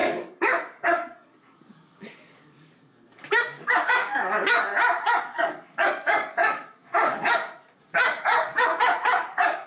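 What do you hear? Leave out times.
A boxer–pit bull mix barking in repeated bursts at an upright vacuum cleaner, the reaction of a dog fearful of household noise.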